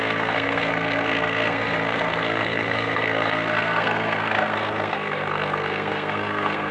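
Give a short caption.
A motor running steadily with a rough, gritty noise over it.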